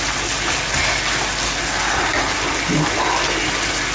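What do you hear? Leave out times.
Zazharka, the vegetable base for soup, frying gently in a pan with a steady, even sizzle. A few light knife ticks on a plastic cutting board are heard now and then.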